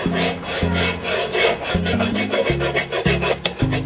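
Flat hand file rasping back and forth across the rusty steel head of a ball-peen hammer held in a bench vise, filing off rust and scale in repeated strokes.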